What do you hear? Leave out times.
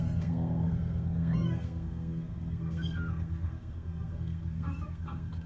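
A newborn kitten mewing over and over in short, high cries that rise and fall, about seven of them.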